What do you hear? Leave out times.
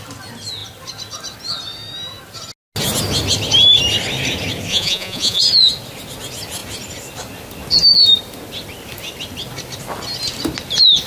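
Small songbirds calling.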